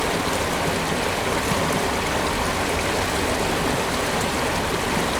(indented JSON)
{
  "title": "Rowsley, UK - Caudwell Mill ...",
  "date": "2016-11-03 07:10:00",
  "description": "Mill race soundscape ... Caudwell Mill ... Rowsley ... background noise ... calls of mallard ducks ... lavalier mics clipped to baseball cap ...",
  "latitude": "53.19",
  "longitude": "-1.62",
  "altitude": "103",
  "timezone": "Europe/London"
}